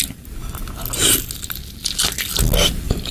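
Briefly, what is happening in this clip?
Close-miked eating sounds: wet chewing and biting into a jumbo meatball and mushrooms coated in thick spicy sauce, with many short smacks and clicks. Now and then a spoon or chopsticks scrape the glass bowl.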